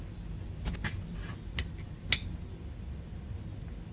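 Light clicks and taps of a metal motorcycle brake caliper and its small parts being handled by hand: four short clicks in the first two and a half seconds, the last the loudest.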